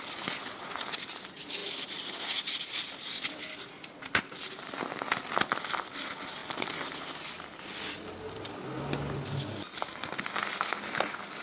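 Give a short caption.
Soft, lightly crusted reformed gym chalk dyed green being crushed by hand: irregular crumbly crackling and crunching as pieces break between the fingers and crumbs sift down through the hands, with a few sharp clicks.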